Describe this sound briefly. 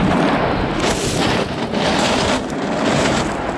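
Small waves washing over a pebble beach, rising and falling in irregular surges.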